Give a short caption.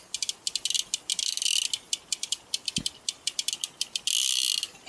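Conventional fishing reel clicking in rapid trains, with three longer buzzing runs, while a big fish pulls against the line on a heavily bent boat rod.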